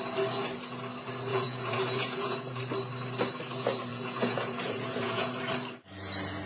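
Workshop machinery running with a steady hum and irregular mechanical clicks and clanks. The sound cuts out about six seconds in and is followed by a different steady hum.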